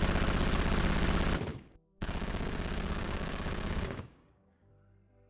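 AR-15 rifle firing two long, rapid strings of shots, each about two seconds, with a brief pause between, as sustained fire in a burndown test.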